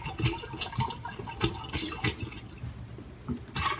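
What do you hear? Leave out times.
Coolant pouring from a plastic jug through a funnel into an engine's coolant crossover, heard as faint, irregular splashing.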